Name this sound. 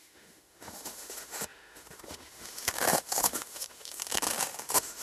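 rustling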